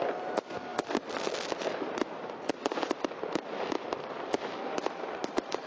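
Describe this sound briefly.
Dense, continuous popping and banging of many New Year's fireworks and firecrackers going off at once.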